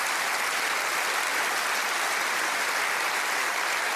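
Large seated audience applauding steadily, a dense even clapping across the hall during a pause in a speech.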